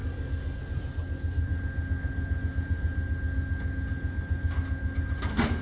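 Freight train rumbling with a low, rhythmic pulsing several times a second and a steady high whine over it; a short rasping scrape about five and a half seconds in.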